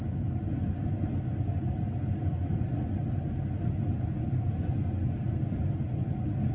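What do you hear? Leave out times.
Kitchen range hood extractor fan running steadily with a constant hum, and three short clicks over it.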